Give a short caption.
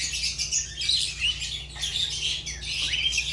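Fischer's lovebirds chattering: a dense, unbroken stream of rapid, shrill chirps and squawks, with a steady low hum underneath.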